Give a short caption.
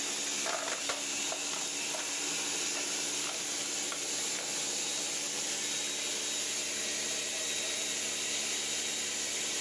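Ninja countertop blender running on frozen strawberries.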